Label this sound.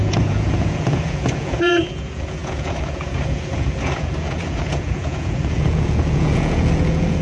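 vehicle horn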